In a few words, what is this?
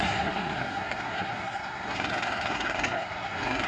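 tractor engine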